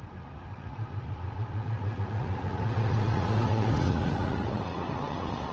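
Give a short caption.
An Italian electric train passing through a station.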